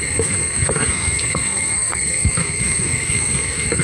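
Steady high-pitched insect drone of several held tones over a low rumble, with scattered sharp clicks about once or twice a second.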